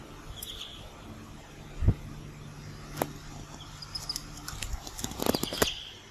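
A chick moving about on a hard plastic lid. There is a low thump about one and a half seconds in and a flurry of taps and clicks near the end, with a couple of faint high peeps, over a steady low hum.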